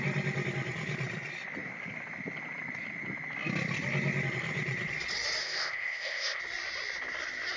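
Two low calls of a crocodilian, each about a second and a half long and about three and a half seconds apart, over a steady high-pitched drone. Fainter high chirping starts about four and a half seconds in.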